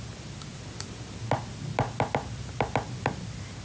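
Stylus tip tapping and clicking on a tablet's glass screen while writing by hand: about seven short, sharp taps in quick succession over a couple of seconds, starting about one and a half seconds in.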